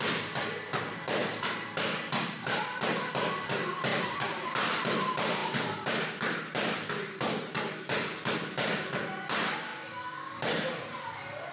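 Punches landing on boxing focus mitts in a fast, even rhythm of sharp smacks, about three a second, stopping about nine and a half seconds in with one last hit a second later.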